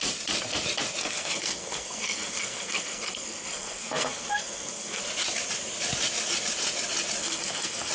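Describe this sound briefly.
Wood being worked with hand tools.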